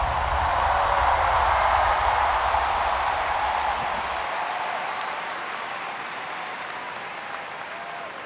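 Large stadium crowd applauding and cheering, slowly fading out. A low rumble underneath stops about four and a half seconds in.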